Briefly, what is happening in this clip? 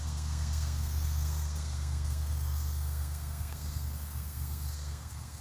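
Steady low hum of a motor running nearby, holding an even pitch throughout.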